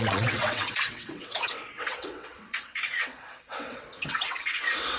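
Water sloshing and splashing as a person wades through floodwater, in irregular surges with each step.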